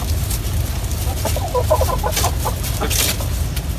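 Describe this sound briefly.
Backyard hens, Buff Orpingtons among them, clucking softly in short scattered calls while pecking at a hanging cabbage. Sharp irregular clicks of their beaks striking the leaves come through over a low steady rumble.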